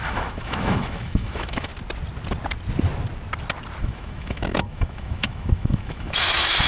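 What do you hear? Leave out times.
Hammer blows on a seal driver, driving a new seal into a truck wheel hub.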